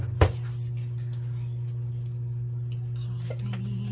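A kitchen cabinet drawer knocking shut once, about half a second in, pushed closed by a dog's nose, over a steady low hum.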